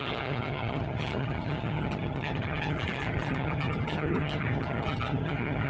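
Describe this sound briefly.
Inside the cabin of a moving intercity bus: the engine runs under a steady road rumble.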